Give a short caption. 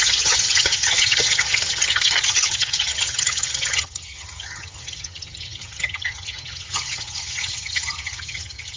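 Boiled eggs sizzling in hot oil in a steel karahi, with sharp clicks and scrapes of a wooden spoon against the pan as the eggs are lifted out.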